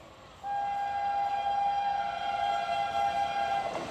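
Electric locomotive horn sounding one long steady blast of two close tones. It starts suddenly about two-thirds of a second in and stops just before the end.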